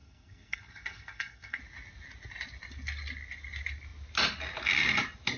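Light, rapid clicking and a faint steady whir from a small toy train's mechanism as a toddler handles it, then a few loud knocks and clatter of toys against a wooden table.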